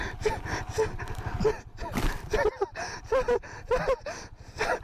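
A man's breathless gasps and short cries, with scuffs and knocks from the camera being jostled about in snow.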